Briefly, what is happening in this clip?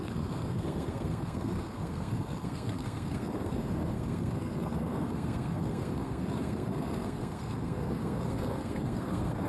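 Wind buffeting the microphone of a handlebar-mounted GoPro Hero 2 on a moving bicycle.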